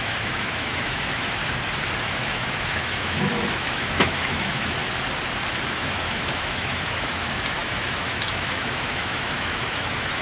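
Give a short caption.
Steady rain falling.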